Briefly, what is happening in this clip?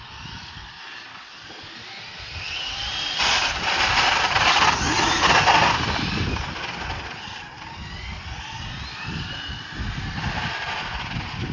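Brushless electric RC car running on asphalt: a high motor whine rising and falling with the throttle over tyre noise.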